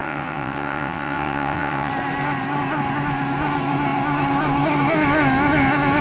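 Methanol-fuelled racing outboard motor on a hydroplane running at a steady high pitch out on the water, growing steadily louder, its pitch wavering slightly near the end.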